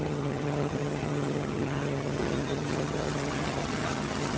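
Motorboat engine running steadily with the boat under way, water rushing past the hull and wind buffeting the microphone.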